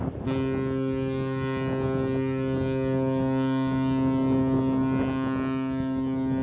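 Cruise ship's horn sounding one long, steady blast, starting about half a second in: the ship's departure signal as it leaves the harbour.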